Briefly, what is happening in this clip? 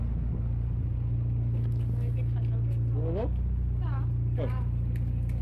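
A loud, steady low drone like a running engine.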